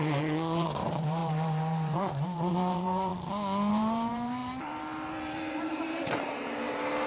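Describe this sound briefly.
Rally cars at racing speed, a Renault Clio S1600 among them: engines revving high, with the pitch dropping as they brake and downshift for corners and climbing again as they accelerate hard through the gears.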